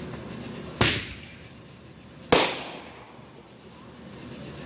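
Two fireworks going off about a second and a half apart, each a sharp loud bang with a short echoing fade.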